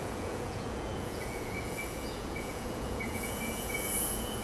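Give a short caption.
SEPTA Regional Rail electric train pulling into the platform: a steady rumble of the passing cars.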